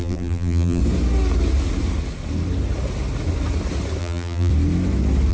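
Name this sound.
vehicle engine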